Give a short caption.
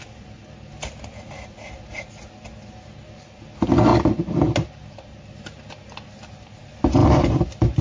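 Handling noise from assembling a small aroma diffuser.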